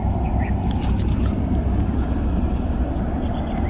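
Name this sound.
pouring water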